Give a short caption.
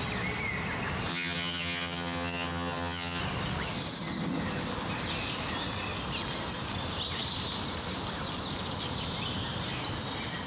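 Outdoor ambience: a steady low background hiss with faint, scattered bird chirps.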